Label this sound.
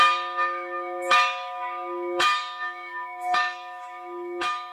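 church bell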